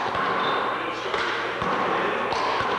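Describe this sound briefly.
A one-wall handball rally.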